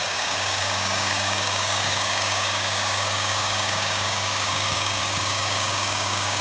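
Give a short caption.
An electric drill boring holes into small pieces of wood held in a metal drilling jig.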